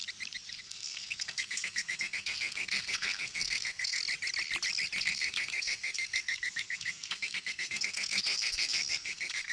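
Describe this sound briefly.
Recorded swiftlet calls: a dense, steady chorus of rapid, high twittering chirps. It is the lure call that swiftlet houses play from outside speakers to draw the birds in.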